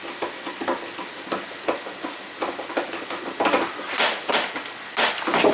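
Light, irregular clicks and ticks of a screwdriver working a light switch's green ground screw and of the switch and its metal mounting strap being handled. A few sharper clicks come in the last two seconds.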